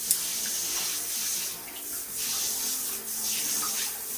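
Hand shower head spraying a steady single thick jet of water into a bathtub, the water hissing and splashing on the tub. A single sharp click comes about a third of a second in.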